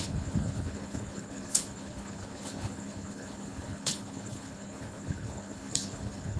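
Fingers squishing and mixing biryani rice by hand on a plate, with three short sharp clicks about two seconds apart, over a steady fan hum.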